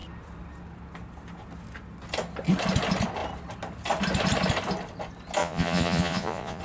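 Kohler Courage XT-7 173cc engine on a pressure washer being pull-started about four times, each pull a rush of the recoil cord and the engine spinning over for about a second. There is no fuel in the tank, so it turns over without firing, a check that it spins freely after an oil change.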